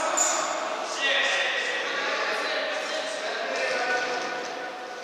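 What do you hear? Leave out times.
Players shouting to each other across an echoing sports hall, with several sharp thuds of a futsal ball being kicked and striking the wooden court floor.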